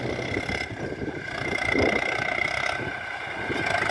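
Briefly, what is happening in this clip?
Tractor diesel engine running under load as a Mahindra Yuvo hauls a trolley heaped with earth through mud. The engine note shifts up and down several times.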